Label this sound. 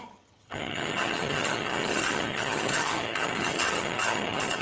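sewing machine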